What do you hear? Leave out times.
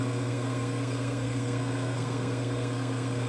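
Metal lathe switched on and running steadily with a loud motor and gear hum, making a slow cutting pass about forty thousandths deep in a steel workpiece.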